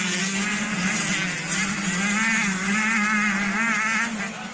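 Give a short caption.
Motocross motorcycles racing round a dirt track, their engines revving up and dropping again and again as they shift and take the jumps, with a steady low drone underneath.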